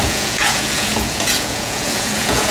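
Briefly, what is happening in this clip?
Boiled field beans sizzling in a stainless steel kadai while the water cooks off, stirred with a steel spoon that scrapes and taps against the pan a few times.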